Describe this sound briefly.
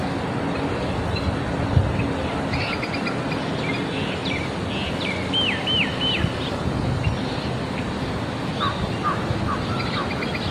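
Outdoor ambience with a steady low rumble and faint bird calls.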